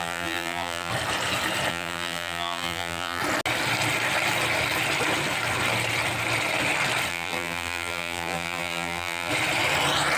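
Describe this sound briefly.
Watery tomato-and-capsicum masala sizzling and bubbling in a kadai, a steady hiss.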